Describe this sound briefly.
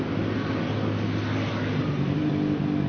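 Street traffic: vehicle engines running close by over a steady mix of outdoor noise.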